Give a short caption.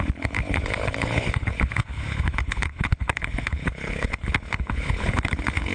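Dirt bike engine running hard and revving up and down as the rider works along the track, with constant wind buffeting and knocks on the on-board microphone.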